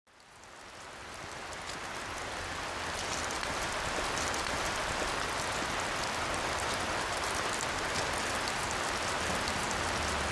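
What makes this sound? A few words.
water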